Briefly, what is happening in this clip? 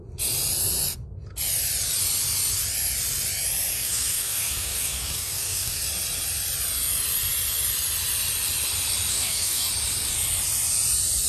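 Aerosol can of spray-on rubber coating spraying in long steady hisses.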